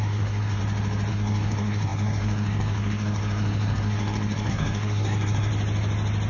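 30 kVA diesel generator set in a soundproof acoustic enclosure running steadily at constant speed, a loud, even, deep hum.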